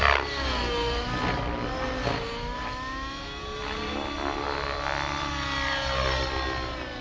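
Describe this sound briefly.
Radio-controlled model helicopter flying overhead.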